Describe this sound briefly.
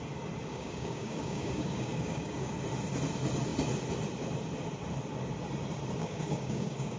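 Taiwan Railways tourist train running through an underground station without stopping.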